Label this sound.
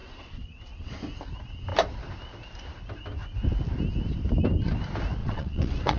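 rifle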